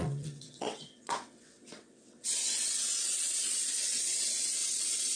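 A couple of light knocks, then, about two and a half seconds in, an aerosol can of nonstick cooking spray starts hissing steadily as it coats a glass casserole dish.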